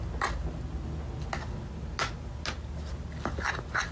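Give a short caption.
Cutlery clicking and scraping against a plate while pancakes are cut and eaten: a dozen or so short, sharp taps at irregular intervals over a faint steady room hum.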